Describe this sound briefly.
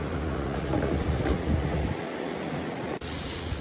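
Steady workshop machinery noise, a low rumble with hiss.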